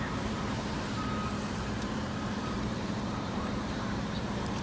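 A vehicle engine idling steadily, a constant low hum, with two faint short beeps about a second in and again a little later.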